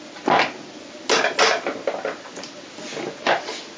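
18650 lithium-ion cells being pushed one at a time into black plastic cell-holder spacers and knocking against neighbouring cells: several short, sharp clicks spaced irregularly, two of them close together about one and a half seconds in.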